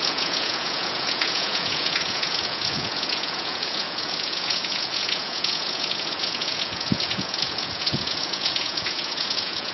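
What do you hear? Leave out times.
Heavy hurricane rain pouring steadily onto pavement and a roof, with water streaming off the roof edge.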